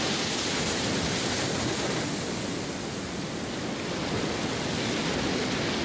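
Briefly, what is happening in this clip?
Ocean surf.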